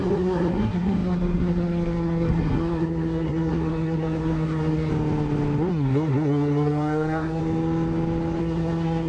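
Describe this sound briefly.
Yamaha XJ6's inline-four engine running while riding.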